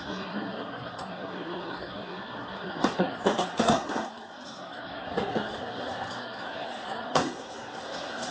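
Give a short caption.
Stock and pan juices boiling hard in a stainless steel saucepan to reduce for gravy.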